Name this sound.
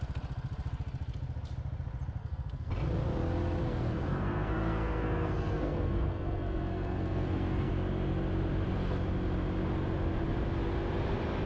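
scooter engine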